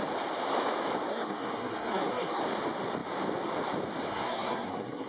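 Rough sea surf churning and breaking against a concrete slipway: a loud, steady rushing, with wind on the microphone.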